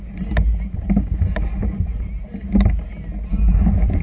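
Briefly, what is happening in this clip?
Wind buffeting a GoPro Hero 2 camera's microphone, a fluctuating low rumble.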